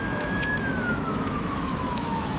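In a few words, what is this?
siren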